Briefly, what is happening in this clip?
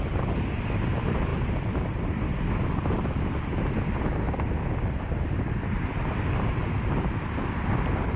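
Steady rumble and road noise of a car driving along a city road, with wind buffeting the microphone.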